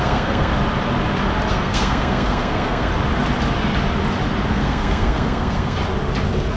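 Steady low rumble inside a car of the Montserrat rack railway (Cremallera de Montserrat), with a sharp click about one and a half seconds in and a few lighter clicks near the end.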